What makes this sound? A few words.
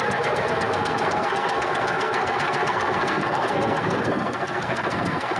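tractor engine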